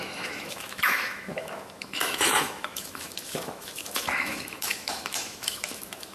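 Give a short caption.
Close-miked eating sounds: a man chewing and smacking mouthfuls of rice mixed with tomato-and-egg stir-fry and pork, with small clicks from chopsticks on the ceramic bowl.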